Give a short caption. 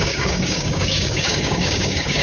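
Bitter gourd cooking in a pan on the stove, a steady quiet sizzle and simmer, with a few faint clicks as pieces of fried chicken are dropped in.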